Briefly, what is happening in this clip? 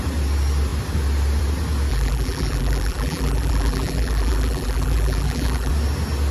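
Steady low drone of a boat's engine under way, with the constant rush of the churning wake water.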